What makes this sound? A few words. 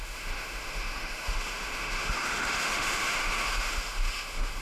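surf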